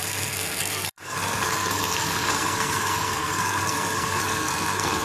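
Chicken and vegetables simmering in water in a cooking pot, a steady soft bubbling. A short louder sound comes right at the end.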